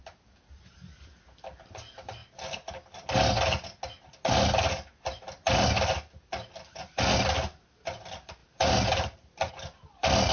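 Two-stroke engine of a Jonsered RS44 brushcutter (Husqvarna 245R) being pull-started over and over. It fires for under a second on each of about six pulls, and the last burst near the end runs a little longer.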